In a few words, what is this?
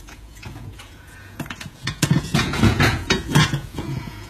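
pot lid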